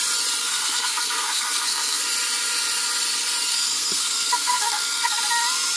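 Handheld hair dryer running steadily on the glued-down lace of a lace-front wig to set the glue, then switching off near the end.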